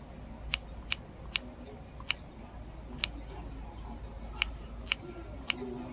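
About ten faint, sharp clicks at uneven intervals: typing letter by letter on a smartphone's on-screen keyboard.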